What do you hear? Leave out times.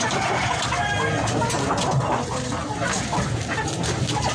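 Chickens clucking, with a few sharp light taps or clicks scattered among the calls.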